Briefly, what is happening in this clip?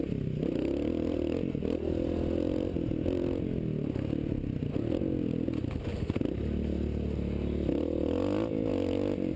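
Honda CRF230 dirt bike's single-cylinder four-stroke engine running hard under the rider, its revs rising and falling over and over as it accelerates, shifts and backs off.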